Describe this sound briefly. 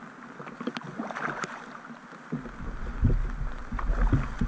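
Water splashing as a hooked hampala barb is played at the surface, over steady rain on the lake.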